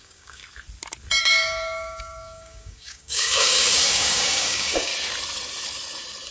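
A short metallic ring fading over about a second and a half. Then a cup of hot boiled water poured into an aluminium pot of rice: a sudden rushing splash that fades away over the next few seconds.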